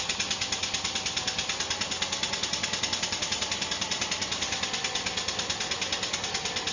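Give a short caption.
Model horizontal steam engine running steadily under full load, belt-driving a small DC generator.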